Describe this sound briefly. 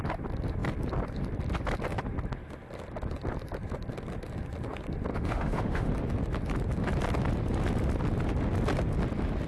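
Wind buffeting a bike-mounted 360 action camera's microphone while riding a road bike at speed, over a low rumble of tyres on the road. Many small rattling knocks run through it, from the bike and camera mount jolting over the surface.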